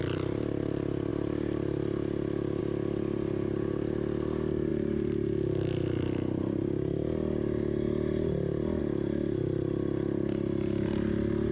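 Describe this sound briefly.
Engine of a 2007 Honda TRX450ER quad, a single-cylinder four-stroke, running steadily under load through sand.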